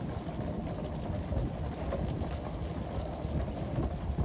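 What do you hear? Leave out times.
Working deck of a pole-and-line tuna boat: a steady wash of engine and water noise under a constant, irregular clatter of skipjack tuna landing and flapping on the deck.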